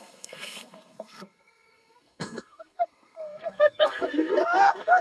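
An animal calling: a run of loud, wavering cries from about three seconds in, after a quiet stretch broken by one sharp click.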